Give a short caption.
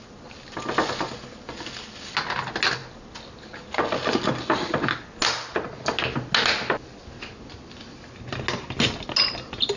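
Dry sheets of laver (gim) crackling and rustling as they are handled and stacked, with scattered clinks and knocks of a stainless tray and a glass container. A few sharper clicks stand out in the latter part.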